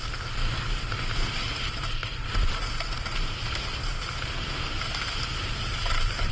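Snowboard sliding fast over packed snow, its base and edges hissing and scraping steadily, with wind buffeting the body-mounted camera's microphone. One louder thump a little under two and a half seconds in.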